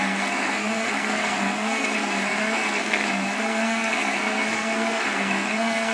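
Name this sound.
mixer grinder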